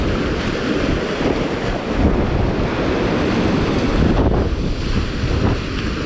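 Sea surf breaking and washing over shore rocks, with wind rumbling on the microphone.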